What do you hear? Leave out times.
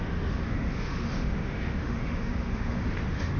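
Steady street traffic noise: a continuous, even rumble.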